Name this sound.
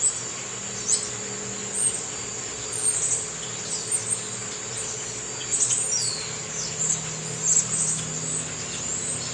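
insect and birds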